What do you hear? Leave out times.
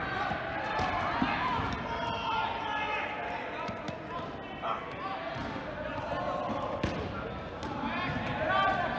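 Live dodgeball rally in a large gym: players calling and shouting to each other, with repeated thuds of rubber balls being thrown, hitting and bouncing on the hard court floor, all echoing in the hall.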